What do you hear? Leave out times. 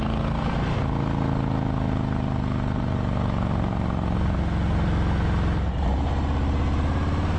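Harley-Davidson Road Glide Special's V-twin engine running on the road.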